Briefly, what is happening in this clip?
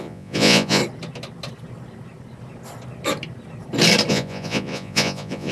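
Plastic toy trucks pushed, turned and slid across a wooden tabletop by hand, their plastic wheels and bodies rubbing and scraping on the wood in short runs separated by pauses.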